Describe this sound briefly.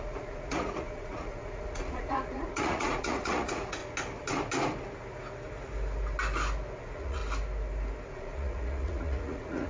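Metal spoon scraping and knocking against a steel kadhai as grated pumpkin is stirred and roasted in ghee, to cook off the last of its moisture. The strokes come irregularly.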